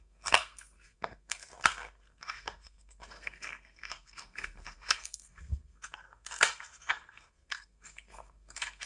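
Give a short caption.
Small die-cut pieces being pushed out of a printed puzzle board one after another: irregular sharp pops and snaps, with the loose pieces clicking onto a tabletop and the board scraping and rustling under the fingers.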